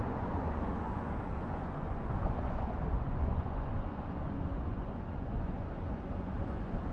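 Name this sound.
streetcar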